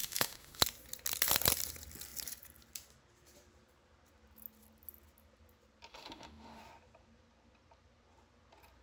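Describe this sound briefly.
A trading-card pack's wrapper being torn open and crinkled by hand.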